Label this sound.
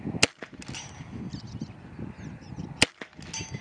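revolver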